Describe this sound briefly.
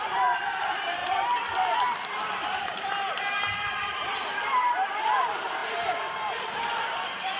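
Spectators in an echoing gym yelling and shouting encouragement at a wrestling bout.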